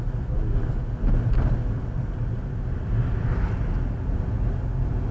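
Steady low rumble of a car's engine and tyres on the road, heard from inside the moving car. About a second in come two sharp knocks in quick succession, the loudest sound, and a faint voice is heard briefly near the start.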